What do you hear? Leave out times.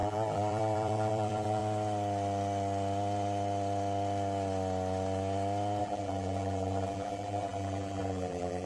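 Two-stroke chainsaw with a long bar cutting deep into the trunk of a large mahogany tree.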